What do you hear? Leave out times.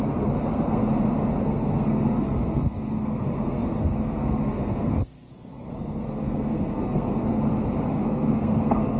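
Steady background noise with a low hum on an old camcorder's soundtrack, with no distinct event.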